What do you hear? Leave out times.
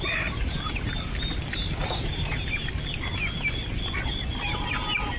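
Chickens clucking with scattered chirps over them.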